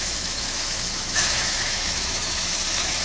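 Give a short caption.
Thick snook fillets sizzling steadily in hot oil in a wok, being blackened over medium-high heat. There are a few brief louder spurts of sizzle as the pieces are turned with metal tongs.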